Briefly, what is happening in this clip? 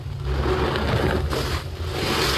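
Sudsy sponge squeezed and wrung by rubber-gloved hands in a sink of foamy water: repeated wet squishes, unevenly spaced.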